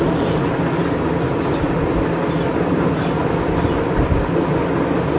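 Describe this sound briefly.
A steady low rumbling background noise.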